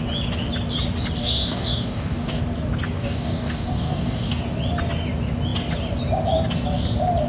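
Bird calls, with many short high chirps and lower cooing notes, over a steady low hum.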